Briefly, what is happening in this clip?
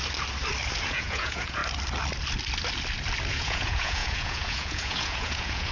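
Steady wash of surf and wind noise on the beach, with wind rumbling on the microphone.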